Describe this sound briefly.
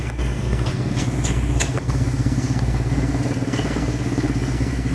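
Asphalt paver's diesel engine running steadily at a constant speed.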